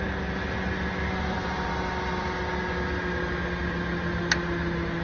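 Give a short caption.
Western Scientific Silencer H-103NA benchtop centrifuge running at about 3000 rpm, a steady motor hum with several whining tones.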